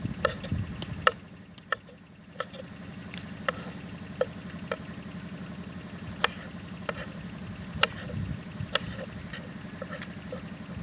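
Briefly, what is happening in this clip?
Kitchen knife chopping tomatoes on a wooden cutting board.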